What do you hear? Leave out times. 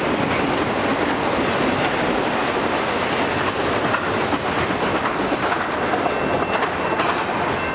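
Norfolk Southern GP38-2 locomotive sounding its Nathan P5 five-chime air horn as it approaches.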